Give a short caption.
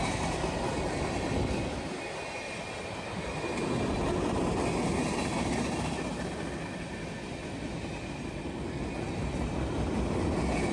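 A train rolling past at close range, its wheels clicking over the rail joints.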